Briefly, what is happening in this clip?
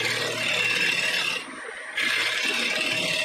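Bowl gouge cutting the inside of a spalted maple bowl spinning on a wood lathe: a scraping, rasping cut as shavings peel off.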